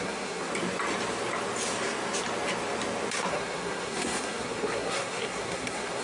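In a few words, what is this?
winch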